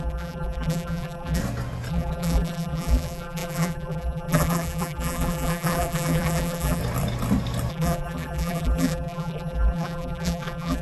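Electric hand mixer running steadily, its beaters creaming butter and brown sugar in a stainless steel bowl: a constant motor hum with irregular clicking and scraping as the beaters strike the metal bowl.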